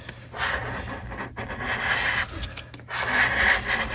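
Plastic wax scraper scraping across a ski's P-Tex base in a few strokes, shaving off the excess P-Tex from a freshly filled gouge.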